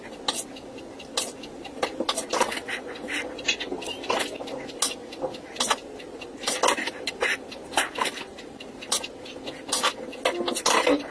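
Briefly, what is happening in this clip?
A kitchen knife tapping on a bamboo cutting board as cherry tomatoes are halved, with soft rustling of shredded lettuce being handled: a string of irregular sharp taps and clicks.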